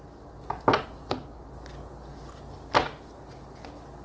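Oracle cards being handled as a card is drawn from the deck: a few sharp card snaps and taps. The loudest come about a second in and again about three seconds in.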